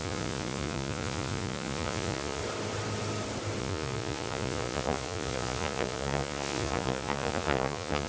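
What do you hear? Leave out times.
Towing motorboat's engine running steadily at speed, a constant low hum, with wind on the microphone.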